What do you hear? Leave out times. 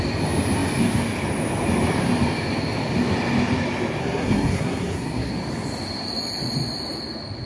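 Enterprise inter-city train running through a station.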